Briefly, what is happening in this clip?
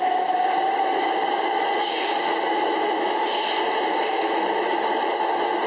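Electric multiple-unit train running along a station platform, its motor whine rising slowly in pitch over a steady rushing hiss.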